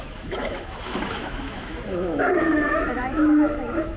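California sea lions barking: a run of calls from about halfway through, ending in one loud, steady-pitched call near the end.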